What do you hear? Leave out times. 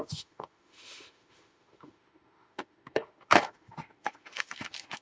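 Plastic wrap and foil packs of a trading-card box being cut, torn and handled.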